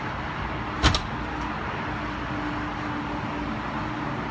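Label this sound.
door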